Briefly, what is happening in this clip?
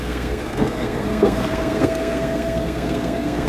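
Steady hum of a car's engine and cabin as it creeps along, with scattered light ticks of rain on the car's body and windshield.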